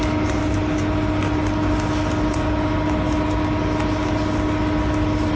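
Steady room hum with a few constant tones over a low rumble, and a few faint light ticks.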